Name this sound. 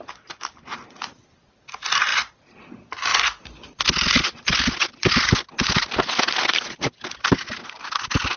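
power tool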